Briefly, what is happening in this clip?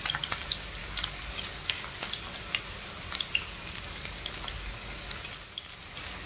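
Chunks of green eggplant frying in hot oil in a nonstick pan: a steady sizzle with dense crackling and spitting.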